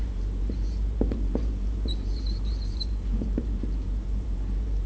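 A steady low electrical hum, with light taps and brief high squeaks of a marker writing on a whiteboard, squeaking most around the middle.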